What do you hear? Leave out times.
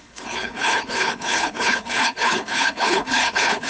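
A benchtop belt sander fitted with a coarse 24-grit belt grinding a laminated hickory axe handle.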